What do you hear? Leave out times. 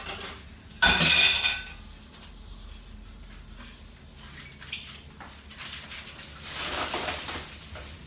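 Dishes and cutlery being handled at a kitchen counter.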